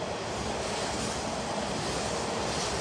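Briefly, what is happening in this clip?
Kintetsu electric commuter train running in alongside the platform.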